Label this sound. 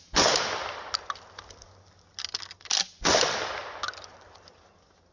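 shotgun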